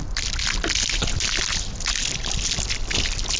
Sound effects > Vehicles
Ford 115 T350 - Pouring water on windscreen
Tascam, 115, France, T350, sloashing, splat, Mono, SM57, fake-blood, Ford, Vehicle